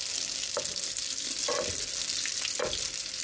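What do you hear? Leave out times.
Hot oil sizzling in a non-stick frying pan as sfenj dough fries.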